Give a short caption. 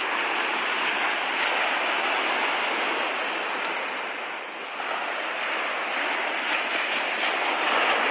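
Lake Michigan surf breaking and washing up a sandy shore.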